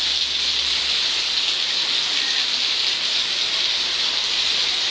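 Heavy rain pouring onto a flooded street, a steady, even hiss of drops hitting standing water.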